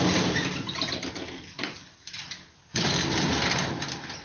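Metal security screen door rattling and scraping in two bursts, as it is opened and then pushed shut again.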